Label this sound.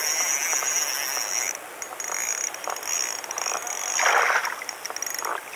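frog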